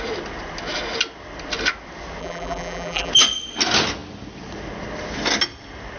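Mosler steel security container being opened: a couple of light clicks, then a loud, ringing metallic clack from the drawer latch handle a little under three and a half seconds in, followed by the steel drawer rattling out on its runners, with another clack about five and a half seconds in.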